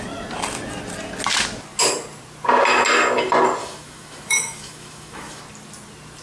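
Kitchen scissors snipping through grilled pork a few times, then metal chopsticks clattering and clinking against a ceramic bowl as noodles are stirred, with one sharp ringing clink near the end.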